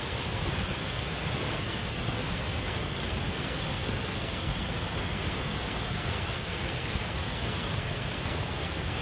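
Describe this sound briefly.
Tall waterfall plunging into a rocky pool: a steady, unbroken rush of falling water with a deep low rumble underneath.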